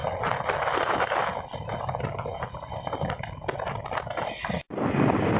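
Wind rushing over the microphone with the road and engine noise of a motorcycle riding at speed, full of small crackles. It cuts out abruptly about four and a half seconds in and comes back louder and deeper.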